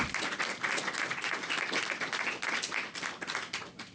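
Audience applauding, many hands clapping at once, dying away just before the end.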